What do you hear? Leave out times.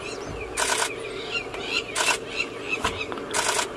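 Crowned lapwings giving rapid, repeated alarm calls as they mob a perched tawny eagle, in two long runs with a lull between.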